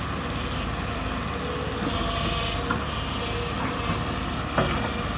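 JCB crawler excavator's diesel engine running steadily while the arm and bucket work, with a few short knocks, the sharpest about four and a half seconds in.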